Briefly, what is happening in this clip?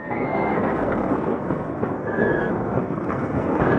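Wind rushing over the camera microphone while skiing downhill, mixed with the hiss of skis sliding over groomed snow. A thin wavering whistle rises and falls over it several times.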